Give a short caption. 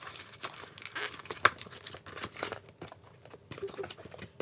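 Cardboard mailing box being torn open by hand: irregular ripping and crinkling of cardboard and paper.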